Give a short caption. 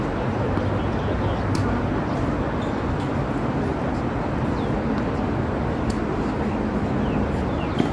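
Tennis rally on an outdoor hard court.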